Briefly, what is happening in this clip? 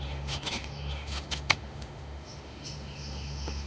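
Bushcraft knife shaving curls off a stick of weathered wood: a long run of short, sharp scraping cuts.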